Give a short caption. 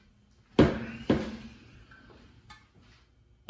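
Amcraft red V-groove tool's blades shearing a groove through fibreglass duct board as it is pushed along a layout square.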